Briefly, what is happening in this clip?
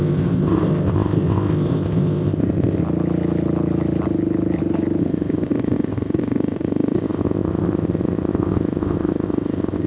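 Sport quad's engine running under way on a trail ride.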